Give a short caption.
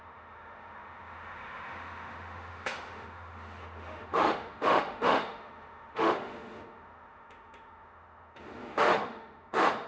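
Corrugated metal roofing being worked on by hand.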